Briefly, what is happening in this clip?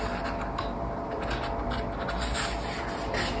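Paper sketchbook pages being turned and smoothed flat by hand: quiet, intermittent rustles and slides of paper.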